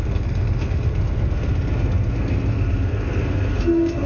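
Diesel engine of an HST power car running steadily under the cab floor on the move, a constant low drone. About four seconds in, the two-tone horn sounds briefly, a high note then a lower one, as the train passes a whistle board.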